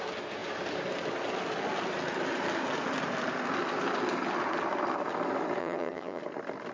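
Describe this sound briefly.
H0-scale model of a TE-109 diesel locomotive running with passenger coaches on model track: a steady running noise that grows louder as the train comes near.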